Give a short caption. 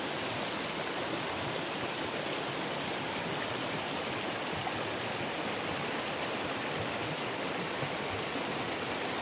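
River water rushing over rocks in shallow rapids, a steady, unbroken rush.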